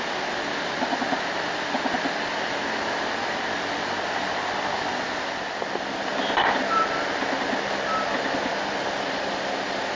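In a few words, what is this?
ambient noise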